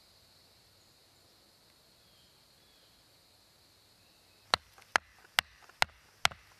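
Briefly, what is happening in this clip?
A wooden stake being hammered into forest ground.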